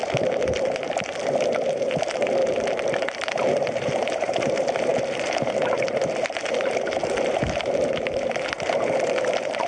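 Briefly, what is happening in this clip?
Steady muffled rush of water heard underwater, picked up through a camera's waterproof housing.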